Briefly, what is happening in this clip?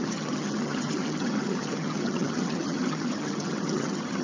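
Steady recorded rain: an even, rushing water hiss that does not let up, with scattered faint ticks of drops.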